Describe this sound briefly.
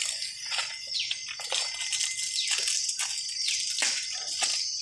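Plastic snack-cake wrapper crinkling and rustling in irregular bursts as a bonnet macaque grabs and tugs at it, failing to tear the packet open.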